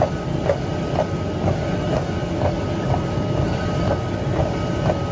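Treadmill running: a steady low rumble and faint whine from the belt and motor, with footfalls striking the moving belt about twice a second.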